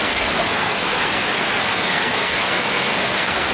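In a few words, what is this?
hiss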